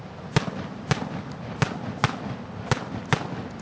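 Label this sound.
fireworks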